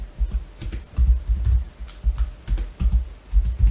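Typing on a computer keyboard: irregular keystrokes, about three a second, each a dull thud with a faint click.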